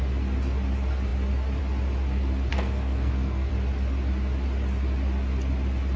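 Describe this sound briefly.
Steady low hum of a small electric motor running, with a few faint clicks of a metal tool against the nail.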